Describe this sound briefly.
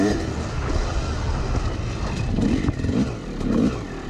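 Yamaha YZ250X two-stroke dirt bike engine heard from on board while riding, its pitch climbing and dropping again and again as the throttle is opened and shut through the gears.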